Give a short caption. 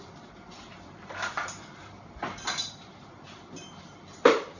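Scattered clicks, clinks and knocks of hands working on a ceiling fan's motor housing and fittings.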